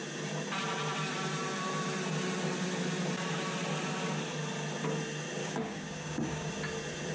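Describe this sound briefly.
Pedestal drill motor running steadily with a large hole saw in the chuck.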